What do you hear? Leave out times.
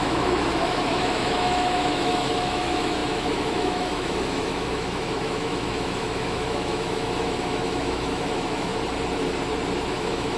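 Diesel railcar idling, a steady mechanical hum with a low rumble.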